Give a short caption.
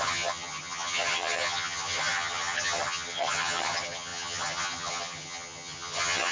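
Small waves lapping onto wet sand at the water's edge.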